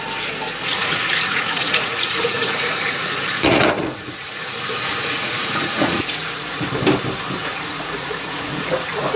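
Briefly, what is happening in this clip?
Kitchen tap running into a stainless-steel sink and metal bowl while produce is washed by hand, with splashing and scattered clatters.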